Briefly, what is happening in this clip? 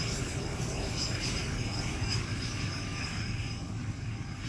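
BAE Hawk 100 jet's Adour Mk 871 turbofan running as the jet taxis on the runway: a steady, loud rumble with a faint high whine over it.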